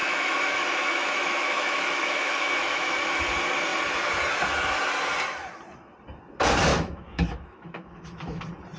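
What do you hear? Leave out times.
Small handheld butane torch hissing steadily as it shrinks heat-shrink tubing over a wire splice.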